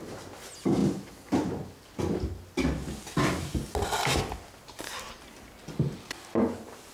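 Irregular wooden knocks and scrapes: footsteps on wooden floorboards and wooden bowls being set down on a wooden table.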